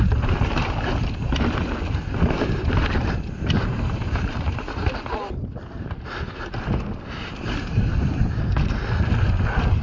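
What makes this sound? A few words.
mountain bike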